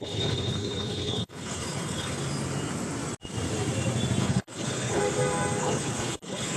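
Busy street traffic noise with a car horn tooting briefly now and then. The sound drops out abruptly five times, a second or two apart, where short recordings are spliced together.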